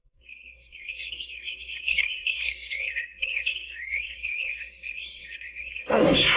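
A bird chirping in quick, varied high whistles and trills. Near the end a loud sweep falling sharply in pitch cuts in over it.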